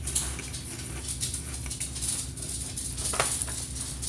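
A person chewing a crunchy, puffy shrimp chip: small irregular crunches.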